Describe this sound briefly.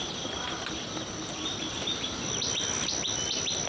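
Birds chirping over a steady, high insect drone.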